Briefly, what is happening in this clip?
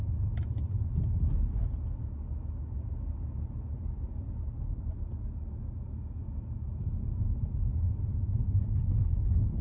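Steady low rumble of a car driving slowly along a street, engine and tyre noise heard from inside the car, swelling a little now and then.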